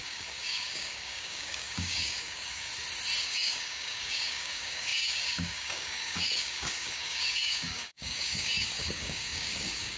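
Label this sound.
insects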